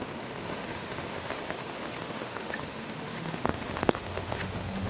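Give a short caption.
Steady rain falling, with scattered drops ticking.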